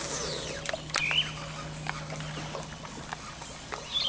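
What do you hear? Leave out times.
Hobie Compass kayak moving on calm river water: occasional knocks and short swishing noises from the boat, with a few faint bird chirps.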